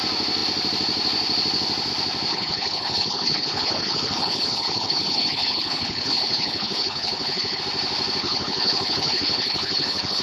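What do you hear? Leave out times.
Engine-driven vertical band sawmill running steadily as a large log is fed through the blade: a steady engine note under a high, constant sawing hiss.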